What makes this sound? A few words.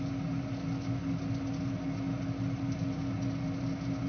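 machine hum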